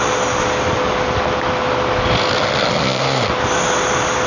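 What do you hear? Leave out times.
A man snoring in his sleep.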